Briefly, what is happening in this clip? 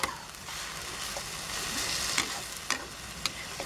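Vegetables sizzling in a wok as a metal spatula stirs and turns them, the hiss swelling and fading with each toss, with sharp clicks and scrapes of the spatula against the pan a dozen or so times.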